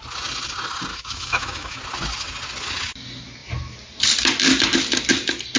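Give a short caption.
Sandpaper rubbed by hand over the primed metal frame of an antique grinder, in uneven rasping strokes.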